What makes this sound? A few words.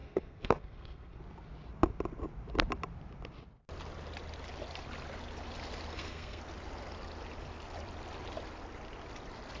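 water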